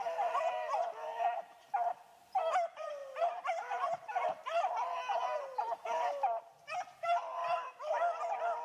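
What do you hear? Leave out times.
A pack of rabbit-hunting dogs baying in chorus, several voices overlapping almost without a break.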